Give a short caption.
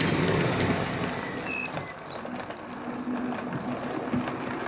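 BEMO HO-scale narrow-gauge model train running on its track.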